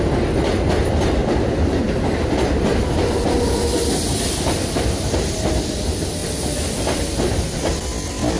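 New York City Subway R188 train running past on an elevated steel track: a steady rumble with the wheels clacking over rail joints. A high hiss comes in twice in the middle.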